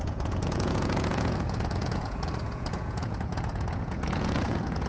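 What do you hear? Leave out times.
Motorcycle engines running at low speed as a group of riders pulls away one after another. Under a steady low rumble.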